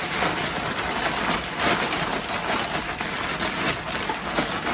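Zip-top plastic bag crinkling and rustling continuously as chicken wings in marinade are squeezed and turned inside it by hand.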